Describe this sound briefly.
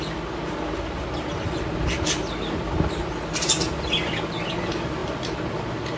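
Caged pet budgerigars chirping in short, scattered calls over a steady low background hum.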